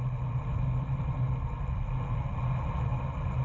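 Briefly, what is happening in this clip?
Steady, loud wind rush buffeting a GoPro action camera's microphone while cycling on a road, with tyre hum on asphalt mixed in.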